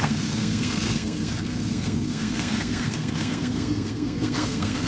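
Steady hum of a bathroom exhaust fan, with faint rubbing of a paper towel wiping a vinyl window frame.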